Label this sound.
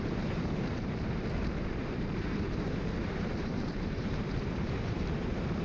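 vehicle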